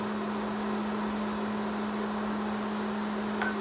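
Steady whir of an induction cooktop's cooling fan with a constant low hum, still running just after the heat has been switched off.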